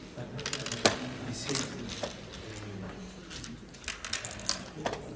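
Oware seeds clicking and rattling into the hollows of a wooden oware board as a player sows them pit by pit: small hard clicks in irregular clusters.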